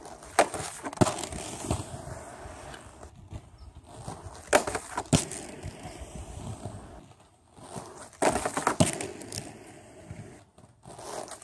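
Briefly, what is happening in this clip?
Aggressive inline skates rolling on concrete.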